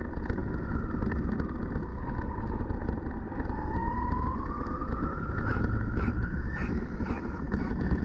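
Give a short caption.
JLB Cheetah 4WD brushless RC car driving hard on a dirt field, heard from a camera mounted on the car. The motor's whine rises and falls with speed.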